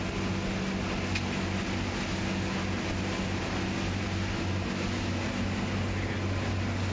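Lifeboat's engines running steadily under way, a constant low drone heard from inside the wheelhouse, over the rush of water and spray against the hull.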